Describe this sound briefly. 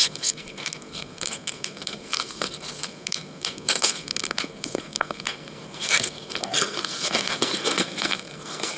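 Paper and foil wrapper of a stick of chewing gum being torn and unwrapped right at the microphone: irregular crinkling rustles and many sharp crackles.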